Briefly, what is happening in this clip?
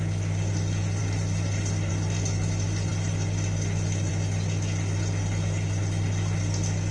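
Aquarium filter pump running.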